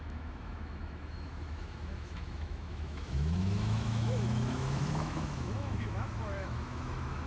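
A car passes close by about three and a half seconds in, its engine note rising as it accelerates along with a rush of tyre noise, then easing off. A steady low rumble runs underneath.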